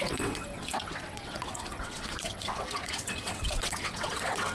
Kitchener Road, Takapuna, Auckland, New Zealand - pupuke wharf water
Water interacting with wharf on Lake Pupuke